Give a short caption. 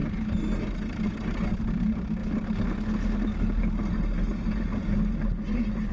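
Caterpillar D4 crawler dozer's four-cylinder diesel engine running steadily as the dozer moves along pushing dirt.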